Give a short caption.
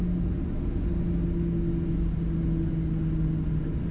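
Cabin drone of a Boeing 737-800 taxiing, heard from inside the cabin: its CFM56-7B engines at taxi power and the rumble of the airframe rolling.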